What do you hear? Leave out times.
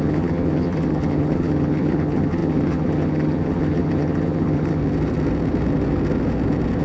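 Steady cabin noise of an Airbus A320-214 in flight, heard from inside at a window seat: an even, deep drone of its CFM56 engines and the airflow over the fuselage, unchanging throughout.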